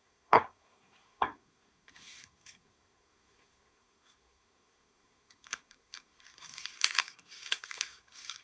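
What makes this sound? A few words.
soap wrapper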